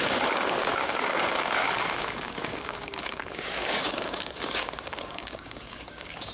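Dry cat kibble pouring into a foam tray: a dense rattle of pellets for about two and a half seconds, then scattered clicks and rustles.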